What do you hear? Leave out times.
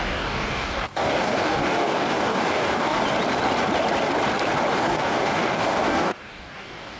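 Stream water rushing over rocks, a steady hiss-like wash.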